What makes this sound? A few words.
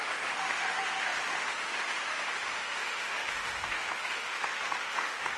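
audience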